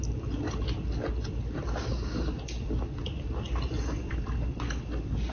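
A person chewing a mouthful of stir-fried mushroom: faint, irregular soft clicks and wet mouth sounds.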